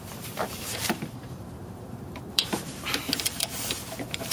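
Irregular sharp metallic clicks and knocks of a socket wrench on an extension working a bolt loose, with a quick run of clicks near the end.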